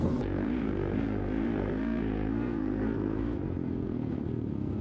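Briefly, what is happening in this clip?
Off-road vehicle engines running and revving across a series of cut-together clips.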